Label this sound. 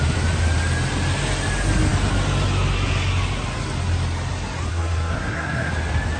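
siren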